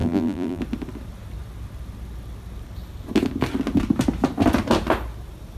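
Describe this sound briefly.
A cat batting a small rubber Kinkeshi figure about on a wooden floor.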